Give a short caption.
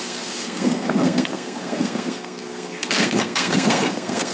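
Handling noise.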